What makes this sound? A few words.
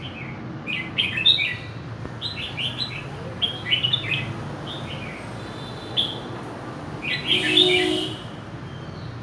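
bulbul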